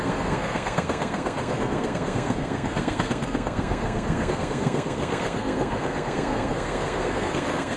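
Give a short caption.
Tank cars of a freight oil train rolling past close by: a steady rumble of steel wheels on the rails with clickety-clack over the rail joints.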